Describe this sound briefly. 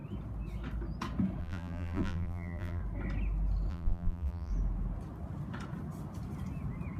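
Tippler pigeons flapping their wings as they come down to land on the loft.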